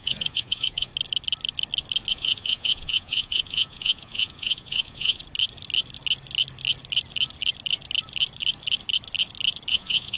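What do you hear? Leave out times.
A frog calling.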